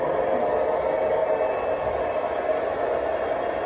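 A steady mechanical hum with a held mid-pitched tone, even throughout.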